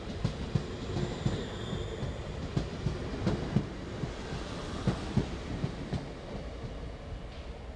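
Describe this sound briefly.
London Midland Class 350 Desiro electric multiple unit running past at close range and drawing away, a steady rumble with its wheels clicking over the rail joints.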